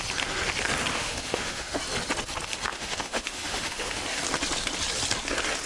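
Mountain bike descending a rough dirt trail at speed: tyres rolling and crunching over dirt and rocks, with frequent sharp knocks and rattles from the bike over bumps, and wind rushing over the camera microphone.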